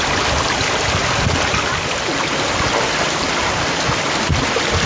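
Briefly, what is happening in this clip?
A shallow rocky stream running, a steady even rush of water, with a few short soft thumps now and then.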